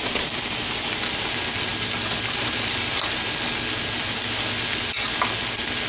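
A steady low sizzling hiss with a few light clicks of a ceramic bowl against a plate, then a louder clatter near the end as salad is tipped out of the bowl onto the plate.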